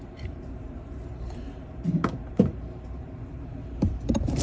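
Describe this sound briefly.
Light clicks and knocks of small tools being handled on a soldering bench.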